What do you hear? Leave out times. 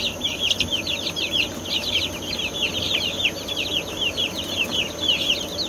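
A brooder full of young chicks peeping nonstop, many short high cheeps overlapping into a continuous chorus.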